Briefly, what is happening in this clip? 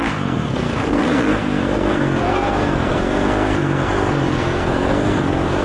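Several motorcycle engines running together, their pitches rising and falling as they rev.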